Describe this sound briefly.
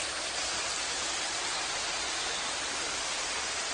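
Shallow hill stream running over rocks and grass, a steady rush of water.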